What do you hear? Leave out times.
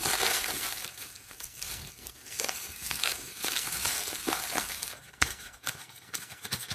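Paper funnel crinkling and rustling in the hand as propolis shavings are tipped through it into a glass jar of rakia, with irregular small taps and scrapes.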